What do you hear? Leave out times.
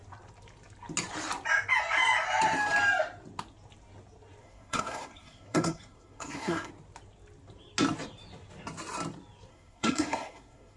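A cooking utensil knocks and scrapes against a metal wok as a stew is stirred, giving repeated sharp clinks.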